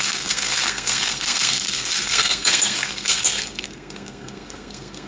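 Plastic piping bag crinkling as it is squeezed to push the batter down to the tip, with a few light clicks. It goes quiet about three and a half seconds in.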